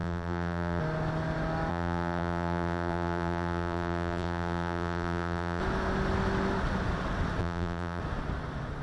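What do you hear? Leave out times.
Race car's engine heard from inside the cabin, running hard on track.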